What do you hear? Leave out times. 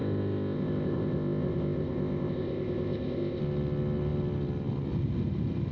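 Honda Vario 110 carburetted scooter's single-cylinder four-stroke engine running through an AHM standard racing exhaust while riding under throttle.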